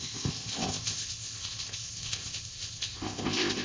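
Hot dogs sizzling in olive oil in a frying pan, a steady fine crackle, with a louder rustle near the end.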